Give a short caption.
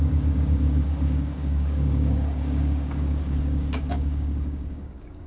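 Lobster boat engine running steadily, a low drone.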